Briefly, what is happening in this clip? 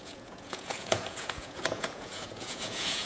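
Painter's masking tape and plastic wrap being pressed and smoothed onto a plastic model truck body.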